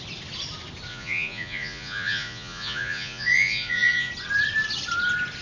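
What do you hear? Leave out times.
Small songbirds chirping and singing.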